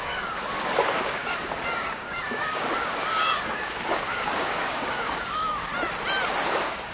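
A flock of gulls calling over breaking surf: many short, arching squawks, about one or two a second from several birds, over a steady wash of waves.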